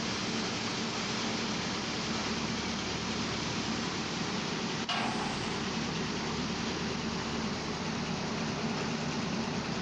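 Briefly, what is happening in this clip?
Paddy thresher running steadily: a moderate hum that becomes much louder.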